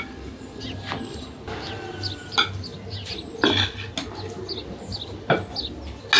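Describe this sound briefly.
Metal spoon and fork clinking against ceramic plates and a serving bowl.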